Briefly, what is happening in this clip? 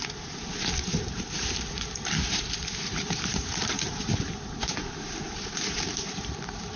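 Dry twigs and woodland leaf litter crackling and rustling, with irregular sharp snaps, as brush and debris is trodden on and handled.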